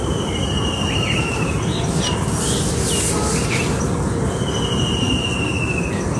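Two high, trilled animal calls, each about a second and a half long and falling slightly in pitch. One comes at the start and one about four and a half seconds in, over steady low outdoor noise, with a short rustle between them.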